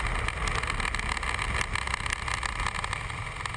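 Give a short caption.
Jodel 120A light aircraft's piston engine and propeller running steadily at low power while it taxis on grass, heard from inside the cockpit.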